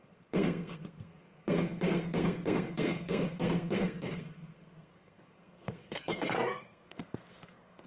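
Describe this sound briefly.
Hard strikes on a whole coconut being bashed to crack it open: a few single knocks.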